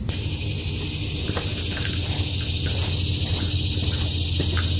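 Steady outdoor background: a high-pitched hiss over a low hum, with a few faint steps near the end.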